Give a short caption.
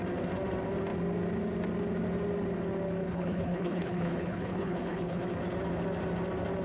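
Steady drone of a fishing trawler's diesel engine and deck machinery.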